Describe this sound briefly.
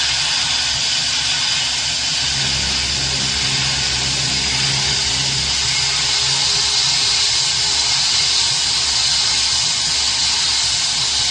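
Coolant mist spraying with a steady hiss over the spindle and end mill cutting a round pocket in aluminium on a CNC-converted Grizzly G0704 milling machine.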